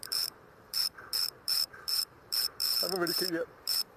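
Spinning reel giving short, evenly spaced high buzzing bursts, about two or three a second, while a hooked barramundi is played on the line.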